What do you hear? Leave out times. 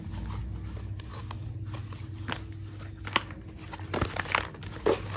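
Hands turning over and handling a small cardboard parcel.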